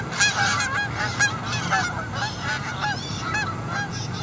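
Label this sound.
goose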